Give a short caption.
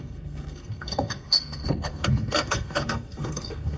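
Irregular metal clicks, clinks and knocks as aftermarket exhaust header pipes are handled and offered up to a Harley-Davidson engine, over a steady low hum.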